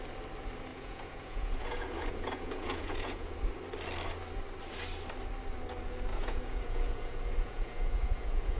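A forestry machine's engine running steadily with a held hydraulic whine, and several short hissing bursts between about one and a half and five and a half seconds in.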